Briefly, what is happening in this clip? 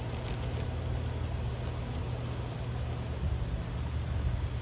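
Large-scale garden railway trains running on outdoor track: a steady low rumble of motors and wheels, with a couple of brief faint high squeaks.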